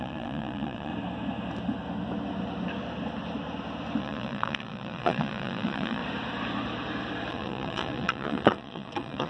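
Chevrolet Silverado V8 idling with a steady low rumble, and a sharp clack about eight and a half seconds in as the driver's door is opened.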